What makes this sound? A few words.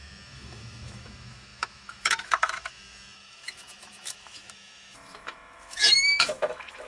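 belt grinder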